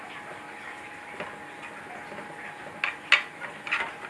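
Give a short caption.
Scattered small clicks and taps of a hand tool working at recessed hex screws inside a 3D printer's controller case.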